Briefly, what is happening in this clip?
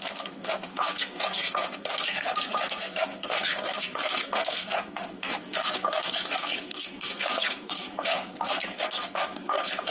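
Papaya salad being pounded and tossed in a mortar: a wooden pestle knocking and a spoon clacking and scraping against the bowl in quick repeated strokes.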